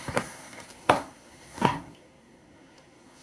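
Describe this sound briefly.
Handling noise: a few sharp knocks and rustles.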